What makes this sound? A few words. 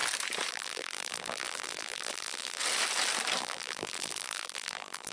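plastic bag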